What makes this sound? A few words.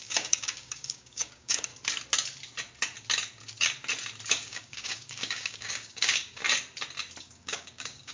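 scraping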